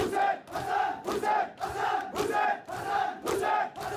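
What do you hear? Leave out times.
Crowd of men doing sina zani matam.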